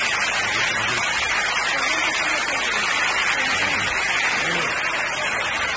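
Audience applauding steadily, with voices mixed in.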